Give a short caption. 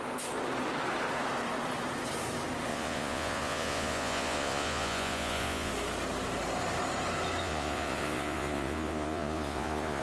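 Heavy diesel trucks and buses passing on a highway, engines running with tyre noise.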